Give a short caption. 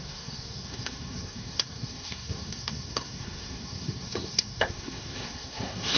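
Dry spice seeds, cumin among them, poured into a hot iron wok in three short rattling bursts, over a wood fire that crackles with scattered clicks.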